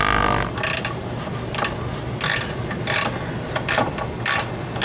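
Socket ratchet clicking in short bursts, one every half-second or so, as its 10 mm socket backs out the oil drain plug on the mini bike's four-stroke engine. It opens with a brief rasp.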